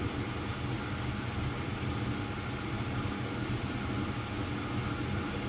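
Steady low machine hum with a few faint steady tones above it, unchanged throughout.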